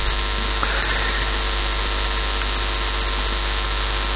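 Steady electrical hum and buzz with a faint hiss, unchanging throughout.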